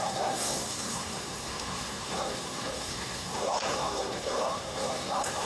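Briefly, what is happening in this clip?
Shrimp sizzling in a little liquid in a stainless steel wok, stirred with a metal spoon that scrapes the pan.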